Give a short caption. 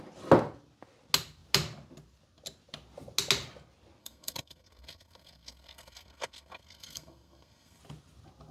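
Metal parts of a Fiorenzato/Sanremo Allground coffee grinder clicking, knocking and rattling as its burr assembly is worked loose and lifted out by hand, without tools.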